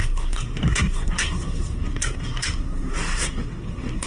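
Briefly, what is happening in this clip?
A person eating close to the microphone: crunching, biting and chewing, with many short sharp crackles and clicks at an irregular pace.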